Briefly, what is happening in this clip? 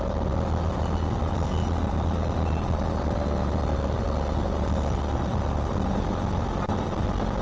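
Car engine idling with a steady low hum, heard from inside the cabin through a dash camera's small microphone; the hum shifts pitch slightly a few times.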